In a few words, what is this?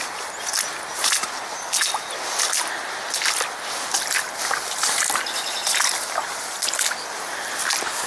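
footsteps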